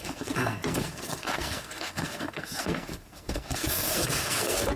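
Cardboard packaging being opened and handled: scattered knocks and scrapes, then a longer rustling, scraping stretch of cardboard starting about three and a half seconds in and lasting over a second.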